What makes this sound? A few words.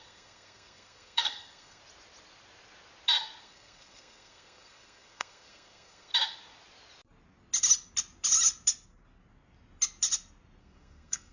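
pheasant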